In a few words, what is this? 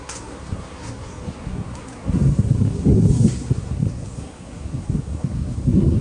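handling noise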